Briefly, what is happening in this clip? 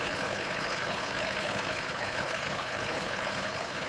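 IH McCormick 276 tractor's diesel engine running steadily under load as it pulls a two-furrow mounted plough.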